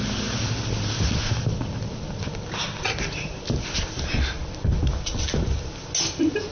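A small Chihuahua–Italian Greyhound mix scampering and pouncing among her toys on carpet: irregular soft thumps and scuffs, the loudest about four and a half seconds in and again near the end.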